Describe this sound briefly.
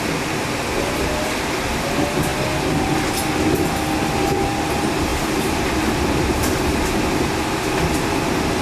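Yurikamome 7300 series rubber-tyred automated guideway train running, heard from inside the car: a steady rumble of the running gear.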